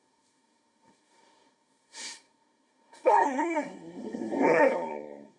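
Five-month-old Cane Corso puppy giving one drawn-out, wavering growling bark lasting about two seconds, starting a little past halfway, after a brief faint noise about two seconds in.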